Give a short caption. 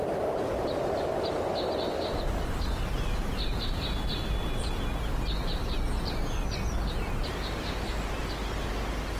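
Rushing river water, a steady noisy rush that changes abruptly in loudness several times.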